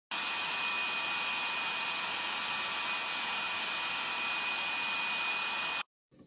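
Electric hot-air heater's fan blowing steadily, a dense rushing noise with a thin high whine, as a bamboo cane is heated over its outlet. It starts abruptly just under half a second in and cuts off abruptly near the end.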